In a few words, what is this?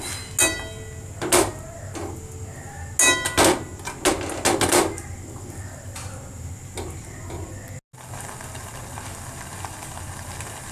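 spoon on pan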